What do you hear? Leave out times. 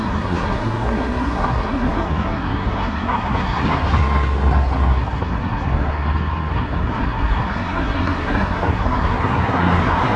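City street traffic: a steady wash of passing vehicles.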